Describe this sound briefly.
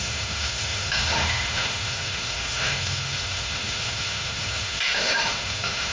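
Sliced onions and tomatoes sizzling gently in oil in a steel pot on low heat, a steady frying hiss. A few short, sharp clinks and knocks come now and then over it.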